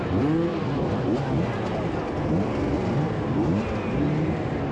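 Several dirt bike engines revving in place, their overlapping blips rising and falling in pitch again and again.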